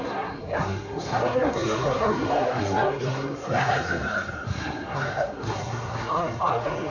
Zeedijk, Amsterdam, The Netherlands - Thai
Thai restaurant Bird, Zeedijk. Recorded with a Sony D-50.